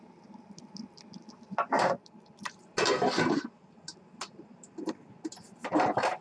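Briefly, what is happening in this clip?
Frying pan and lid being handled on a tabletop gas stove.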